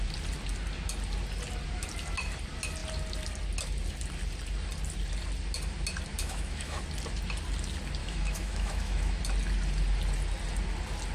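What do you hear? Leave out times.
Chopsticks stirring marinated meat in a ceramic bowl, with frequent light clicks and clinks of the chopsticks against the bowl over a steady background hiss.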